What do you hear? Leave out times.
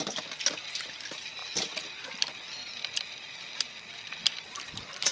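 Water poured from a plastic dipper splashing onto raw crabs and prawns in a steel bowl as they are washed, with scattered knocks and clatters from handling.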